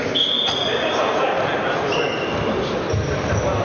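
Indoor futsal game in a large, echoing sports hall: a steady din of players' shouts and spectators' voices, with several short high squeaks of shoes on the court floor.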